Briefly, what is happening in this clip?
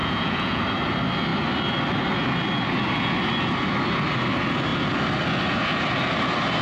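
Boeing 737-300's twin CFM56-3 turbofans at take-off thrust on the take-off roll: a loud, steady jet noise with a high whine.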